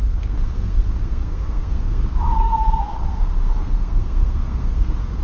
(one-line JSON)
{"title": "Recordings in the Garage, Malvern, Worcestershire, UK - AMBIENT + OWLS", "date": "2021-10-06 02:26:00", "description": "2am and the owls are calling again. It seems OK but not perfect.", "latitude": "52.08", "longitude": "-2.33", "altitude": "120", "timezone": "Europe/London"}